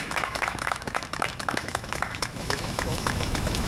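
A small group of people clapping, the claps thinning out after about two and a half seconds.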